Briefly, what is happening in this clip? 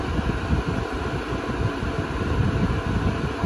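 Cooling fans of a Dell Compellent SCV2020 storage array running loud with a steady whir.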